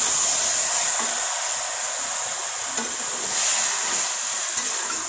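Spiced chicken sizzling in hot oil in a steel kadai while it is stirred with a metal spatula, browning the meat in its masala: a steady, loud hiss.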